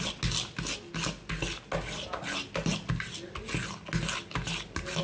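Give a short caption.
A hand utensil stirring thick banana cake batter in a plastic bowl, working dry flour into the wet mix.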